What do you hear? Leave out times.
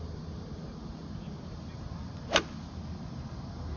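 A golf iron striking a golf ball.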